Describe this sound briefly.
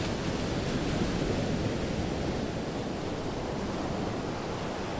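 Rough ocean surf breaking and washing up over the shallows: a continuous rush of waves.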